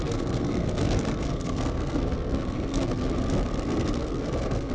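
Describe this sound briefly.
Steady, loud wind rushing over a bike-mounted action camera's microphone at racing speed (about 45–55 km/h), mixed with tyre and road noise and a constant rattle of small knocks.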